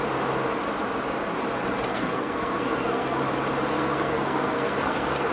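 Steady road and engine noise heard from inside a moving car's cabin, with a low steady hum and a few faint ticks near the end.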